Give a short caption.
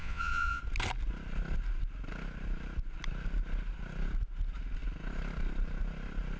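Dirt bike engine running as the bike is ridden over rough ground, with constant rattling, scraping and knocks from the bike bouncing over the trail.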